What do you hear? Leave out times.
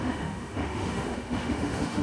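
LHB passenger coaches of an Indian Railways Rajdhani Express rolling past close by: a steady rumble and rattle of wheels on rail.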